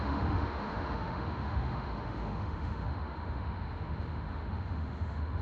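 Road traffic noise on a street, loudest at the start and slowly fading away, over a steady low rumble.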